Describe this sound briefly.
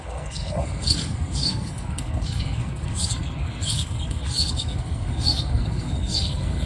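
Metal-tined leaf rake scratching through shredded mulch in short strokes.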